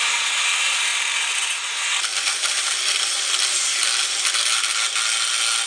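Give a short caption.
Metal cutting in stages.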